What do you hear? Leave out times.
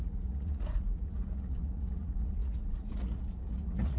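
Car engine and tyre noise heard from inside the cabin while driving slowly along a street: a steady low rumble with a constant hum.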